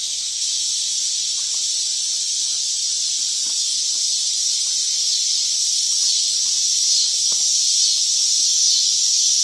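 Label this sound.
hog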